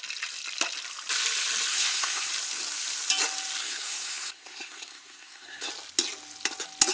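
Bay leaves and whole spices sizzling in hot oil in a large metal pot while a spatula stirs and scrapes them. The sizzling is loudest from about one and a half to four and a half seconds in, then drops to quieter scraping, with a few sharp knocks near the end.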